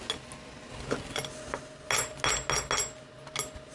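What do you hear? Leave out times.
Steel parts clinking and clattering as a threaded-rod bearing installer, with its washers and nut, is handled and re-set on a Harley-Davidson wheel hub resting in a metal bowl.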